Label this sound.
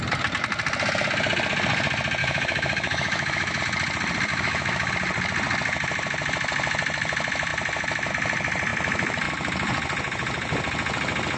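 boat engine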